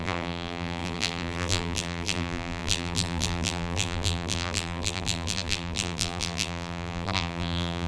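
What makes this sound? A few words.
lock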